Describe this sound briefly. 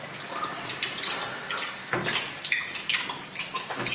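Scattered small clicks and rustles of objects handled on a glass tabletop.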